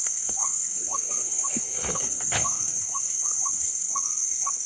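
Insects' steady high-pitched buzz with a short bird call repeating about twice a second; the sound drops out for a moment near the end.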